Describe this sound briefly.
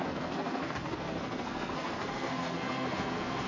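Helicopter in flight, its rotor and engine noise running loud and steady.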